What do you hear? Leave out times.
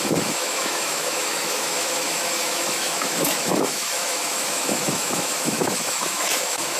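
Scattered knocks and clicks as carved wooden pieces and a steel square are handled and set down on a wooden workbench.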